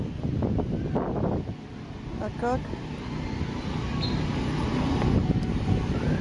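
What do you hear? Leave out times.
Steady low rumble and hum of riding slowly along a park path.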